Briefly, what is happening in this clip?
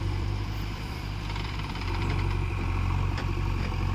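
JCB backhoe loader's diesel engine running under digging load, its note shifting as the hydraulic arm works.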